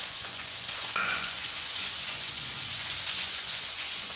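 Sliced onions, green chillies and curry leaves sizzling in hot oil in a stainless steel kadai as they are stirred with a slotted metal spatula, with a single click about a second in.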